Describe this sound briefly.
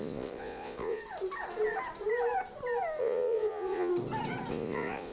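A litter of Jack Russell Terrier puppies whining and yelping: many short cries that rise and fall in pitch, often overlapping, with a few louder, lower cries among them.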